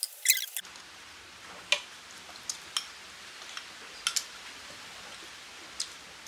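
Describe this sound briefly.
Close-miked eating sounds of two people eating macaroni: scattered sharp clicks and wet mouth smacks from chewing.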